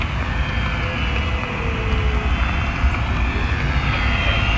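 Small radio-controlled airplane's motor whining as it flies overhead, its pitch slowly rising and falling, over a low rumble of wind on the microphone.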